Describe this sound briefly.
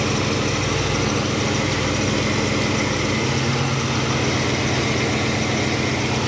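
Chevrolet 350 small-block V8 crate engine with headers and glass-pack dual exhaust, idling steadily.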